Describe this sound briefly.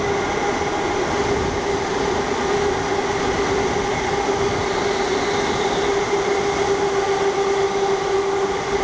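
Electric go-kart motor whining at a steady pitch over loud tyre rumble on a concrete floor, the pitch dipping briefly as the kart slows into corners.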